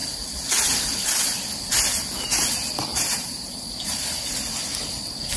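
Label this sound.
cricket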